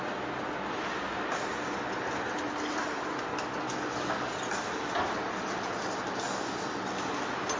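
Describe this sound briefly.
Heavy-duty lathe running with a large steel workpiece, a steady mechanical hum with a faint low drone, and scattered light clicks and knocks.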